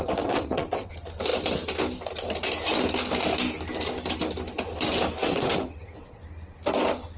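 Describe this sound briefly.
Cardboard box and clear plastic blister tray of an action-figure set being handled and pulled apart: irregular runs of crinkling and clicking.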